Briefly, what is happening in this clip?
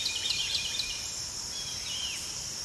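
Outdoor nature ambience: a steady high-pitched insect drone.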